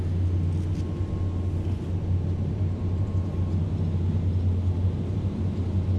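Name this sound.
drone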